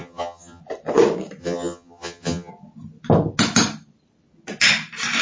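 A spoon scraping and tapping against a saucepan as margarine is spooned in: irregular short knocks and scrapes, in small clusters with pauses between them.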